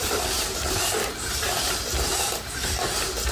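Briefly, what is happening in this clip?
MarsCat robot cat's leg servo motors whirring and clicking as it walks, with faint low taps along the way.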